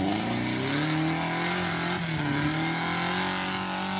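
Small off-road 4x4's engine revving hard as it climbs a steep muddy slope. The revs rise over the first second, then hold high and steady under load.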